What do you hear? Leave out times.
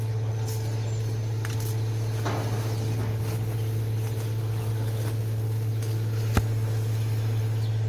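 A steady low hum with scattered faint clicks and rustles.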